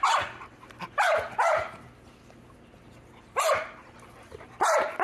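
A dog barking loudly, seven barks, mostly in quick pairs with pauses between.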